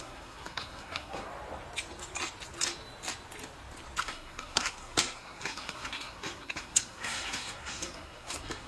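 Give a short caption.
Close-miked mouth sounds of eating braised pork and blistered green peppers: chewing, lip smacks and slurps, with chopsticks clicking against a ceramic bowl.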